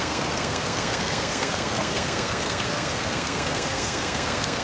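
Steady, even hiss of water: monsoon runoff running over a rocky, muddy trail.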